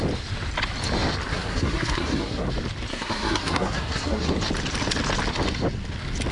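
Nukeproof Mega mountain bike descending a rocky trail: wind buffeting the microphone over a steady rumble of tyres on rock and dirt, with frequent short clicks and rattles of the bike over stones.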